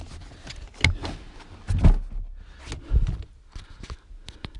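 Knocks and clunks of car seat parts and a plywood bed board being moved about in a car's boot, with three louder thuds about one, two and three seconds in and a few small clicks near the end.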